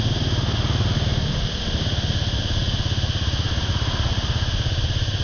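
Motorbike engine running at low riding speed, a fast steady low pulsing, with a steady high-pitched hum above it.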